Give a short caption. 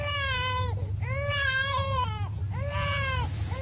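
Infant crying.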